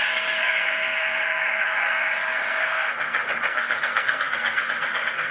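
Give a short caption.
Steam sound from a SoundTraxx Tsunami decoder in an N scale Union Pacific FEF 4-8-4 model locomotive, played through a small oval speaker.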